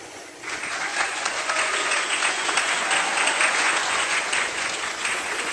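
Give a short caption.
Sea waves washing and breaking against a concrete-block breakwater: a steady surf noise.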